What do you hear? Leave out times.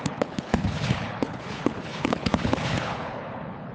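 Consumer firework cakes firing aerial shells in a dense, continuous barrage: rapid bursting reports one after another, with crackle running through.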